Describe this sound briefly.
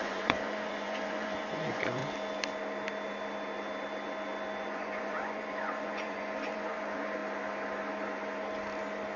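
Steady low hum with a fainter higher tone above it from a Fusion3 F400 3D printer running its filament-loading routine.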